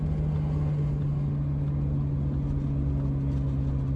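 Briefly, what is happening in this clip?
Car driving, heard from inside: a steady engine hum over low road and tyre rumble.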